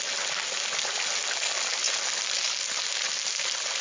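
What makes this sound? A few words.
boiling pan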